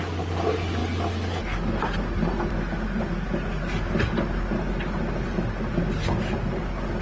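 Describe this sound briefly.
Knife work on a wooden cutting board.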